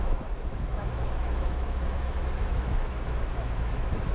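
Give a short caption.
Car cabin noise while towing a caravan: a steady low rumble from the engine and tyres, with occasional sharp knocks and clicks as the car rolls over the road.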